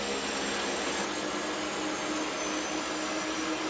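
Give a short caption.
Jet airliner engines heard from inside the cabin.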